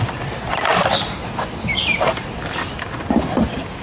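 Scattered light knocks and rattles of a handheld spotlight and its coiled cord being handled against an aluminium boat, with a short bird chirp about two seconds in.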